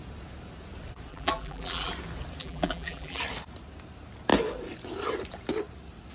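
A long metal spatula scraping and clanking against a large iron kadai as a thick chicken fry is stirred, with several sharp knocks, the loudest just after four seconds in, over a steady low hum.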